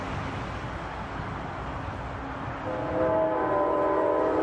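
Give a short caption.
Locomotive air horn sounding as a chord, in two long blasts.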